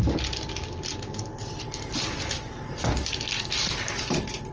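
Small wooden rolling pin rolled over soft shortcrust dough on baking parchment in a metal tray: rustling and scraping, with a few sharp knocks, the loudest about three seconds in.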